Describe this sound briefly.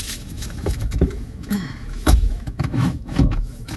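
Handling noises inside a parked car.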